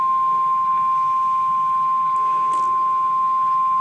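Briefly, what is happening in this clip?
NOAA Weather Radio warning alarm tone, the 1050 Hz single steady beep, playing through a computer's speakers.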